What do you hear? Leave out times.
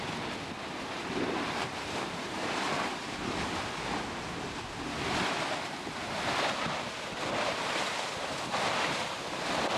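Molten lava spattering and churning in Kilauea's Pu'u O'o vent.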